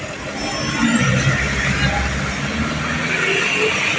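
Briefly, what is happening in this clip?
Heavy AFAD truck engine running as the truck pulls out.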